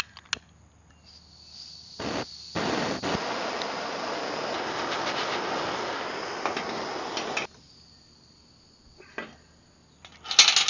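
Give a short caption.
Metal clanks and chain clinks as a safety chain is hooked onto a trailer tongue, with two stretches of steady hiss.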